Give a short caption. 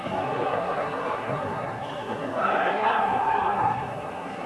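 Basketball bouncing on an indoor court during play.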